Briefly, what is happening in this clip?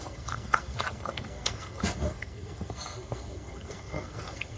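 Pug eating an oven-baked, rice-flour-coated chicken treat from a hand: irregular sharp crunching bites and chewing mixed with wet licking and mouth smacking.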